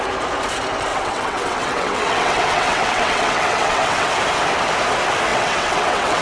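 Fortschritt E303 self-propelled windrower running under load while mowing clover, heard from the cab: engine and header cutting mechanism working steadily, a little louder from about two seconds in.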